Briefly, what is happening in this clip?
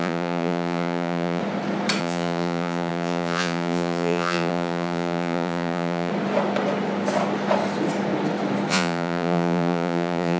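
Steel palette knife clicking and scraping against the palette and the painted canvas: a scattering of short, light metallic clicks over a steady low hum.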